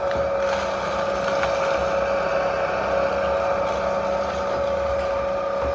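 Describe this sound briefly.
ORFELD cordless stick vacuum switched on at its lowest power setting. Its motor spins up and settles into a steady whine, with a few faint ticks as seeds are sucked up off the tile floor.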